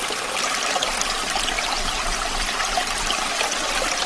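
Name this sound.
stream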